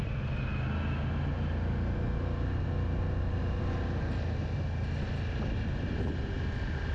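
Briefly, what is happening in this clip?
Can-Am off-road vehicle's engine running steadily under way, a continuous low drone with no big revs.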